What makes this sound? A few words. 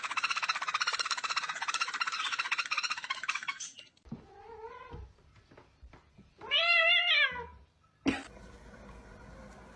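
cat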